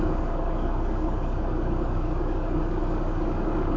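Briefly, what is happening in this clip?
Commercial truck engine idling steadily, heard from inside the cab while stopped at a light.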